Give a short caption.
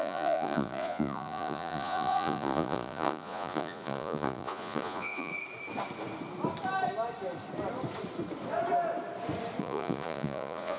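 Indoor ice rink during a youth hockey game: many overlapping voices of spectators and players, with scattered clacks and knocks of sticks and pucks and the scrape of skates on the ice.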